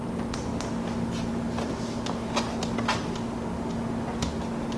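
Plastic bottom cover of an HP 745 G3 laptop being pressed back onto the chassis by hand, its clips snapping into place in a series of small, sharp clicks.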